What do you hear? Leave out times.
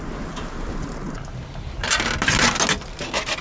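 A soft steady hiss.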